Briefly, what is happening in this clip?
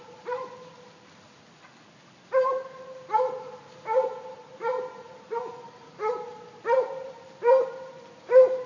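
Hound baying on a fox's scent trail.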